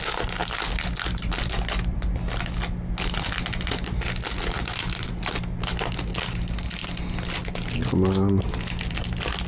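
Clear plastic card sleeves crinkling and crackling as trading cards are handled and slid into sleeves, in quick irregular clicks. A short hummed voice sound comes about eight seconds in.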